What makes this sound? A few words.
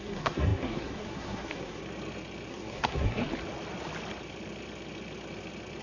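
engine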